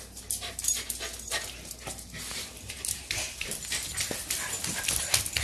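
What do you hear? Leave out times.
Small dogs moving about on a tile floor, with scattered clicks and taps from their claws.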